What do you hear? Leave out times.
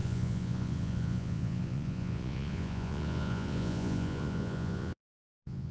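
Steady low outdoor rumble, broken by three brief silent gaps.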